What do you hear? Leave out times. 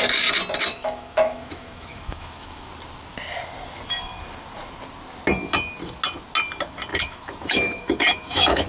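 Nuts being run onto bolts through a steel hitch-mounted lift frame: four bursts of rapid clicking, with scattered metal clinks between them.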